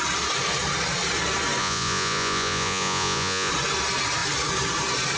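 Metal lathe running, turning a steel shaft in its chuck with coolant dripping on the work: a steady low hum with a faint high whine.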